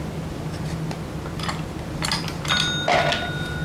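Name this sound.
service bell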